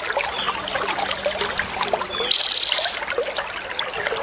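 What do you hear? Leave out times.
Kapas tembak (olive-winged bulbul) singing.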